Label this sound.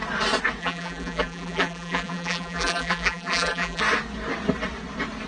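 eating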